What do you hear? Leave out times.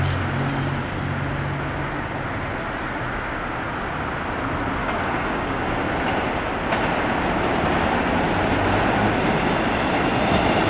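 JR West 115 series electric multiple unit approaching on the main line.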